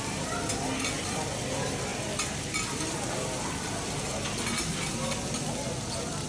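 Food sizzling on a hot teppanyaki steel griddle while metal spatulas scrape across the plate, with a few sharp metal clicks of spatula on steel.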